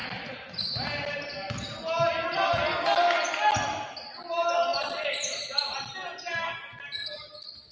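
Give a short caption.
Basketball bouncing on a hardwood gym floor during live play, with players and spectators shouting and chattering in a large gym hall.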